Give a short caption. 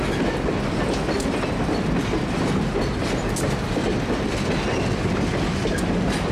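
Passenger railcar rolling along the track, heard from inside the coach: a steady rumble of wheels on rail with scattered sharp clicks.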